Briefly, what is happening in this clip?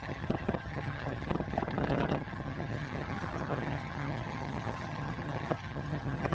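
Wind buffeting the microphone of a camera carried on a moving bicycle, a steady rush that gusts louder several times.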